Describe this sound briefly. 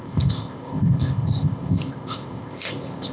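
Pen scratching on paper: a faint string of short, uneven strokes as lines are drawn.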